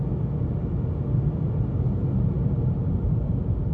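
Steady, loud low roar of rushing air from an automatic car wash's drying blowers, heard from inside the car.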